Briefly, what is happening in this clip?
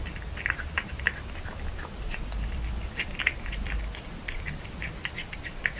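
Cat eating flaked fish from a bowl.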